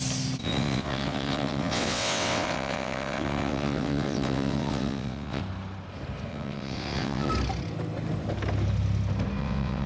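Rear-loader garbage trucks at work: diesel engines running with the hydraulic packer, a long hiss of released air about two seconds in, and a few knocks as carts are tipped into the hopper.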